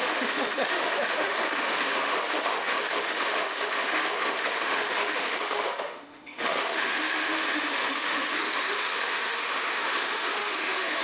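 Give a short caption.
Countertop blender running at high speed, crushing ice cubes into a chocolate shake.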